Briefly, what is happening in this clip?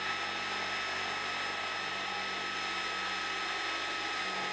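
Power drill with a 5/16-inch bit boring through the first layer of a kayak hanger's padded tubing. A few quick trigger blips.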